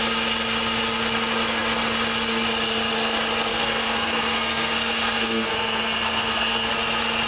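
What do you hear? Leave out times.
Remote-control wheel loader with a lawn mower attachment running steadily: a constant motor whine with many overtones whose pitch briefly wavers a few times as the machine drives and mows.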